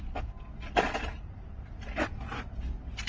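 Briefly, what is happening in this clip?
Folding baby stroller being pulled out and opened: a series of clicks, knocks and rattles from its frame.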